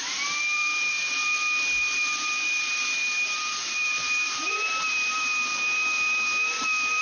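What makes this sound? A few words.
handheld vacuum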